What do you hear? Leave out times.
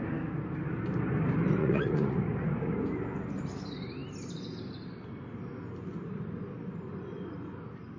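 Airbus H145 twin-turbine helicopter flying past on approach to land.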